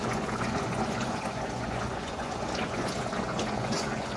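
Chicken curry simmering in a stainless-steel pot: a steady bubbling with many small pops and crackles.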